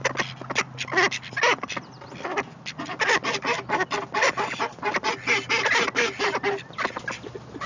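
Pair of snowy call ducks quacking, a rapid run of short repeated calls that thins out over the last couple of seconds.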